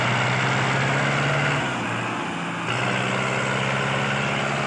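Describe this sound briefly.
Sonalika DI 750 III tractor's four-cylinder diesel engine labouring under load in the mud.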